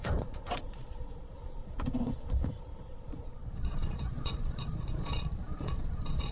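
Cookware being handled while preparing to cook rice: a few sharp clicks and knocks, then a run of light metallic rattling from about halfway to near the end, over a steady low hum.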